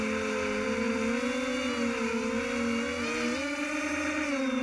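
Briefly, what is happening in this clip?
Multirotor drone's electric motors and propellers whining steadily, heard from the drone's own camera, the pitch wavering up and down as the throttle changes.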